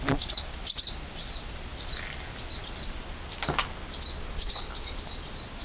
Grass Lake Sanctuary - Barn Swallows
Barn swallows flying in and out of the barns lower level, where their nests are.
MI, USA, 18 July 2010